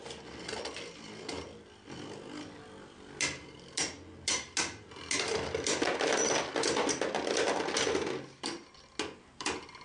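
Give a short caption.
Beyblade spinning tops spinning and clashing in a plastic Beyblade stadium: sharp clacks as the tops strike each other and the stadium walls, bunched together in quick runs.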